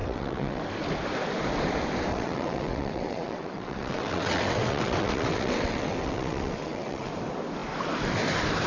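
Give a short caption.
Small Lake Michigan waves washing up on a sand beach.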